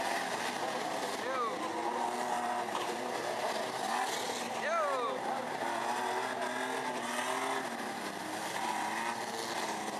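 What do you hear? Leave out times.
A pack of banger racing cars running and revving together on a dirt track, several engines rising and falling in pitch at once, with a few brief steep rising whines.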